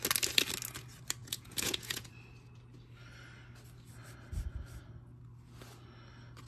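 Foil wrapper of an Upper Deck hockey card pack crinkling and tearing open for about three seconds, then quieter rustling as the stack of cards is slid out and fanned through, with a soft bump about four seconds in.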